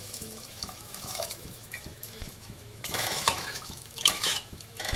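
Water poured from a glass into an aluminium pressure cooker of chickpeas, then a spoon stirring and scraping in the pot, with a single knock near the end.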